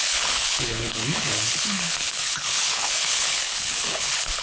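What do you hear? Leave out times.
Chopped cabbage frying in a black iron wok over a wood fire.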